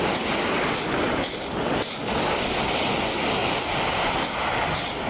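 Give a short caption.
Wind buffeting the microphone in steady gusts over lake waves breaking and washing on a pebble shore.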